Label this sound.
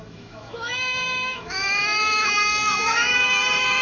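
child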